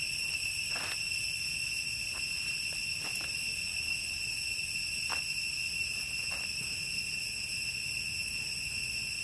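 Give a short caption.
Steady high-pitched insect drone, several even tones held without a break.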